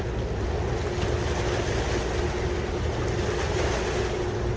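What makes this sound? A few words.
wind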